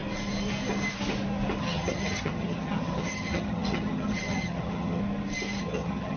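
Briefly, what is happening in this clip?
Electric bone-saw (band saw) running with a steady hum while silver carp is pushed through the blade, several short rasps coming as pieces are cut through.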